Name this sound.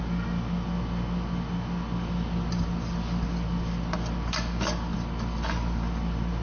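machine hum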